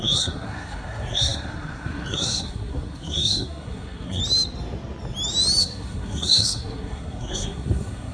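A downy crested goshawk chick calling over and over: short, high, upward-sliding squeals, about one a second, over a low rumble.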